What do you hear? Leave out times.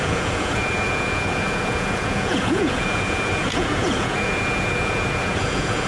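Creality CR-10 3D printer printing.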